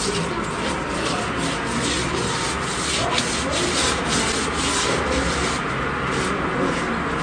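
Paintbrush strokes rubbing wood stain onto a wooden window frame: a steady scrubbing hiss made of repeated strokes, about two to three a second.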